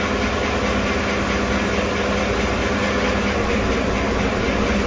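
2015 GMC Sierra's 5.3-litre direct-injection V8 idling steadily during a scan-tool injector flow test, cylinder three being tested for a fuel-imbalance fault.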